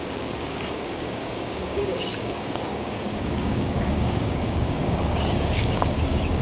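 Outdoor ambience: a steady high insect buzz with a few faint bird chirps a little past halfway. A low rumble sets in about halfway.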